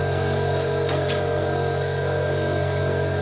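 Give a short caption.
Air compressor running steadily.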